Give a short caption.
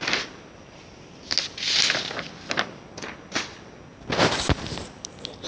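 Paper sheets rustling and scraping as drawings are handled and shuffled.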